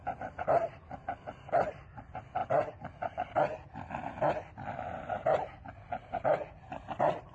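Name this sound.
dog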